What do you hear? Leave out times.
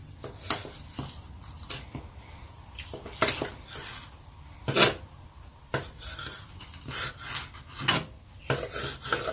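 Knife and cutlery clinking and scraping against a plate or board at irregular intervals while the grilled steak is cut.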